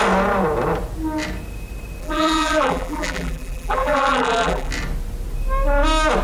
Mladinska, Maribor, Slovenia - late night creaky lullaby for cricket/6
cricket outside, exercising creaking with wooden doors inside